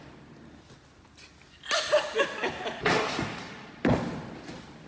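Laughter about two seconds in, then one sharp thud about four seconds in as a gymnast lands a front somersault off a tumble track onto a crash mat.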